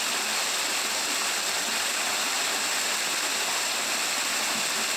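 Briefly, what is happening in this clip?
Greenhouse waterfall heard from right behind its falling curtain: a loud, steady rush and splash of water with little low rumble.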